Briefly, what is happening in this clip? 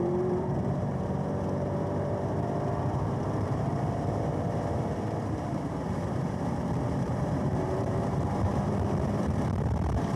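Supercharged 6.2-litre V8 of a Camaro ZL1 1LE heard from inside the car under hard track driving, its pitch rising as it pulls through the gears.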